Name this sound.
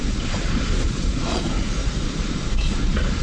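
ladle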